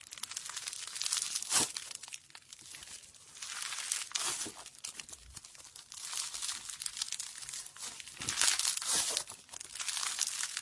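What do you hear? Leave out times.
Floam, slime packed with tiny foam beads, squeezed and kneaded by hand, crackling and popping densely.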